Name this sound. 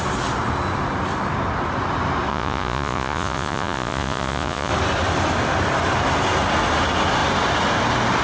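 traffic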